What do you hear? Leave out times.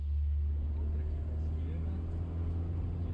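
A small car's engine heard from inside the cabin, driving at low speed.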